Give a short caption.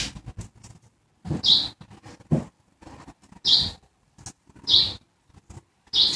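A bird chirping.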